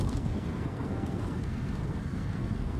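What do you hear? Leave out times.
Steady low rumble of wind buffeting the microphone mixed with the running of the vehicle that carries it along the road.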